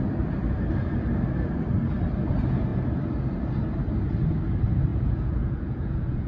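New York City subway train running through the tunnel: a steady low rumble with no distinct clanks or squeals.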